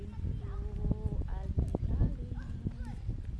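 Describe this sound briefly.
Footsteps on stone paving, a string of irregular knocks, over a constant low rumble of wind on the microphone.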